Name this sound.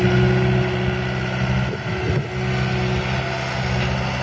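skid steer engine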